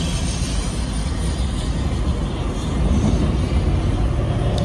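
Steady rumble of background traffic, with the drone of an aircraft engine.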